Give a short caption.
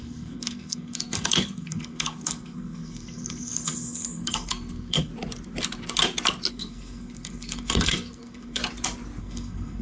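Small metal clicks and taps of a hand transfer tool lifting and moving stitches on the steel needles of a flatbed knitting machine, scattered and irregular.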